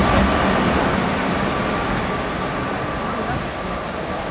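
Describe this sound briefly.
Renfe class 269 electric locomotive passing.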